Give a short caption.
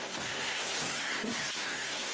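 Cloth rubbing across a whiteboard as it is wiped clean: a steady, hissing swish with a few faint knocks.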